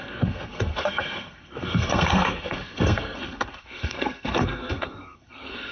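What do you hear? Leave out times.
Irregular scrapes, crunches and sharp knocks of someone moving over loose rock and rubble, with the camera being handled.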